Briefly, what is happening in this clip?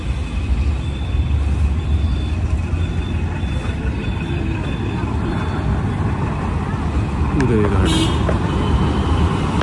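Indistinct voices of people talking nearby over a steady low rumble of background noise.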